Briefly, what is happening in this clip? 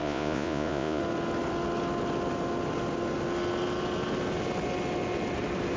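Motorcycle engine running at freeway speed, its pitch climbing slowly and evenly as the bike gathers speed, over a steady rush of wind and road noise.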